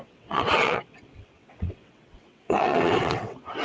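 Breath noise on a close headset microphone: a short exhale about half a second in, then a longer, louder one near three seconds, with a couple of faint clicks between.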